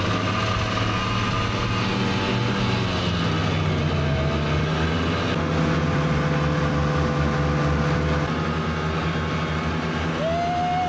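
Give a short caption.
Motor vehicle engine running steadily, its pitch dipping and rising a few times as the speed changes.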